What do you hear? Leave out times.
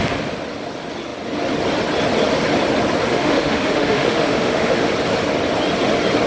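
The churning propeller wake of the nuclear-powered Nimitz-class carrier USS John C. Stennis at full speed: a loud, steady rush of foaming water with a steady hum of ship's machinery underneath.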